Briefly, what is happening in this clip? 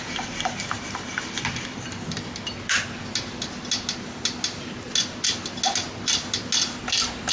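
Silicone spatula working crepe batter through a stainless steel mesh sieve set in a glass bowl: a run of irregular scrapes and sharp clicks.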